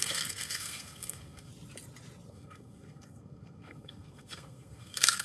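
Close chewing of a mouthful of rice wrapped in crisp roasted seaweed (gim): crackly crunching for about the first second, then softer chewing, and another short burst of crackling near the end.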